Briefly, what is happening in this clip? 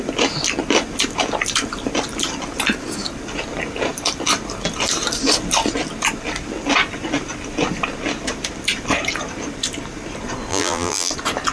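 Close-up eating sounds of a mukbang: chewing and mouth smacking, a dense run of small sharp clicks and crunches.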